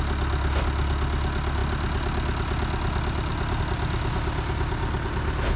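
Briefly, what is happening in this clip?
Diesel engine of heavy farm machinery running steadily, its note shifting to a different speed a few times.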